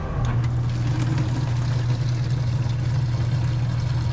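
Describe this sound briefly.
A Jeep driving.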